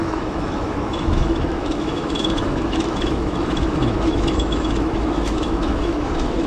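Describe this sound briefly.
A bicycle rolling along a paved path: tyres running on the tarmac and the bike rattling, with a steady hum.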